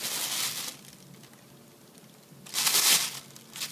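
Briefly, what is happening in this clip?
Thin clear plastic bag crinkling as it is pulled off a 10-inch subwoofer by hand.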